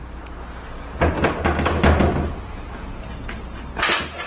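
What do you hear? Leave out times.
Metal parts scraping and clanking inside an aluminium automatic-transmission case as a stuck gear assembly is worked loose and pulled out by hand. The noise comes in bursts.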